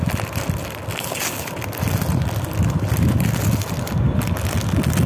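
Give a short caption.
Clear plastic packaging crinkling and crackling irregularly as it is handled.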